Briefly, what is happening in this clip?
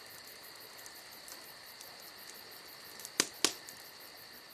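Insects chirping in a steady, fast-pulsing chorus.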